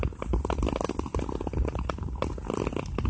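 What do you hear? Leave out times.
Ice skates gliding and scraping on clear lake ice, with many short sharp clicks and crackles, over a steady low rumble of wind on the microphone.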